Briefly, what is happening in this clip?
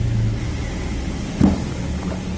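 Hands handling leather high-top sneakers and their laces over a steady low hum.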